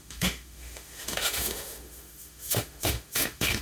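Tarot cards being handled on a cloth-covered table: a card set down with a soft click and rustle, then a quick run of sharp card clicks near the end.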